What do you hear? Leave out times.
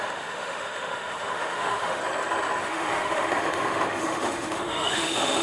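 Radio-controlled Extra 260 model aeroplane's motor and propeller whirring as the plane rolls and taxis, growing louder as it comes closer.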